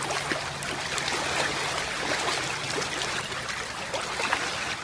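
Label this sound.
waves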